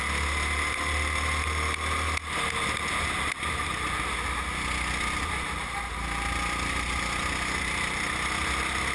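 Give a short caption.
Go-kart engine running hard under the driver, its pitch rising and falling as the kart brakes and accelerates through corners, with wind rumbling on the kart-mounted microphone.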